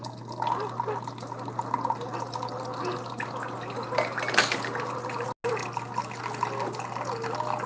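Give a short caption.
Three Keurig K-Supreme single-serve coffee makers brewing at once: coffee streaming and trickling into glass mugs over a steady low hum.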